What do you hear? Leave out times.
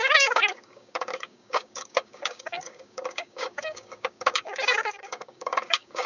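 Metal clicking and clinking from a torque wrench and the sprocket bolts being tightened on a BMW F650GS sprocket carrier.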